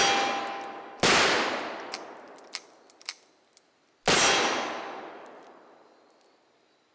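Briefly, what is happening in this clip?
Three shots from a .44-calibre black-powder Pietta replica Starr revolver fired in double action mode.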